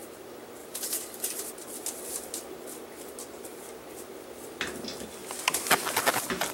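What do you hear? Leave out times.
Kitten playing with a feather toy on a hard floor.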